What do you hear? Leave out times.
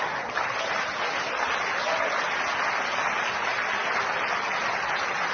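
Theatre audience applauding steadily, a long round of clapping in answer to a joke's punchline.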